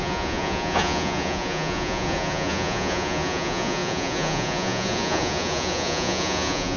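Steady machinery hum and fan-like noise from a Panama Canal mule, the electric locomotive that steadies ships in the locks, with a sharp click about a second in.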